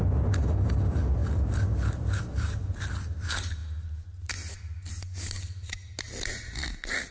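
Sound-design effects: a deep rumbling drone fades away while irregular dry clicks and scratchy ticks sound, sparse at first and more frequent and sharper in the second half.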